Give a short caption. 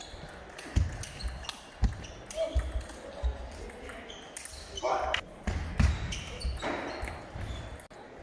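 Table tennis rallies in a large, echoing sports hall: plastic balls clicking off rackets and the table in quick, irregular strokes, with play at several tables at once and a hall full of voices behind.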